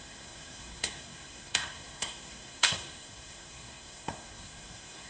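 Kitchen utensils and dishes knocking and clinking as food is handled: six sharp, irregular knocks, the loudest about one and a half and two and a half seconds in, the last one ringing briefly.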